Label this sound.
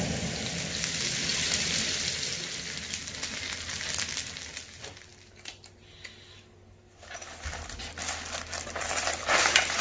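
plastic wrap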